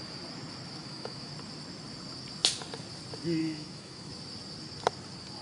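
Steady high-pitched insect drone over faint forest background. There are two sharp clicks, about two and a half and four and a half seconds in, and a brief low voiced sound between them.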